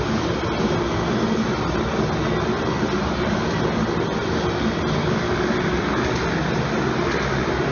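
Motorcycles riding round inside a steel mesh globe of death, their engines running loud and steady at an even pitch.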